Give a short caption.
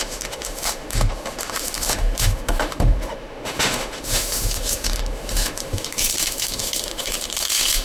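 Plastic wrap torn and crinkled off a sports-card box, with clicks and knocks as the cardboard box is handled and opened.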